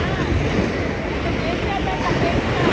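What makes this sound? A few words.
sea waves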